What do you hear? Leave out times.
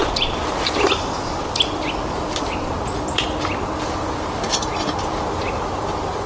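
Rustling of a rucksack and its straps being adjusted, with a few sharp clicks from the strap fittings.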